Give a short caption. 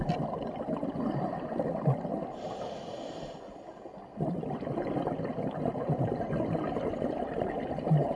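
Scuba diver breathing through a regulator, heard underwater.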